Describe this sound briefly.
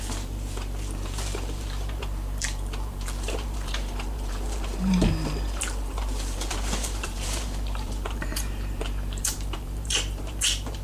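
Close-miked eating sounds.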